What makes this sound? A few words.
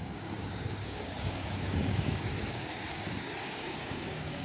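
hiss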